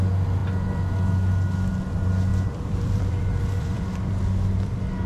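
An engine running steadily at an even speed, a constant low hum.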